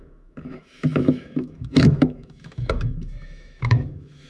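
Several irregular clicks and knocks of a wrench and needle-nose pliers working a plastic mounting peg out of a washer's shock absorber and tub bracket.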